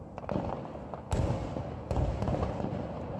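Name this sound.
fireworks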